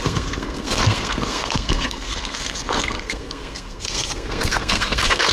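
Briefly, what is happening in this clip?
Clear plastic bag of dry cat food crinkling and rustling as it is handled and opened, in uneven bursts with scattered sharp clicks.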